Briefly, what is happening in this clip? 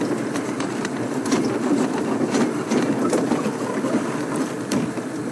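Open safari vehicle driving over rough bush ground: the engine runs under a steady rumble of driving noise, with scattered knocks and rattles as it bumps along.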